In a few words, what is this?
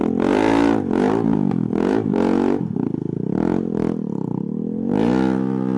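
motorcycle engine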